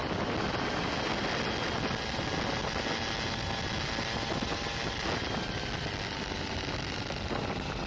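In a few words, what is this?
ultralight engine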